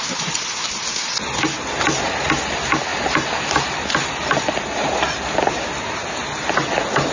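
Kitchen knife chopping green pepper on a wooden cutting board. Regular knocks of the blade on the board, about two to three a second, start about one and a half seconds in.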